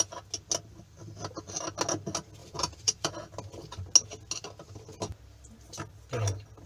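Irregular metallic clicks and light scraping from a homemade bushing puller as its centre bolt is turned by hand over a stuck washing-machine agitator bushing, with a duller knock of the tool being handled about six seconds in.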